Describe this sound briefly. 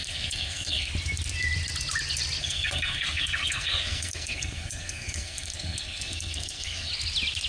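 Wood campfire crackling, with scattered sharp pops.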